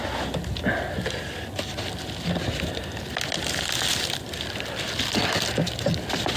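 Close handling noise: faint rustling and light crinkling, with a couple of sharp clicks about three seconds in and a few lighter ones near the end.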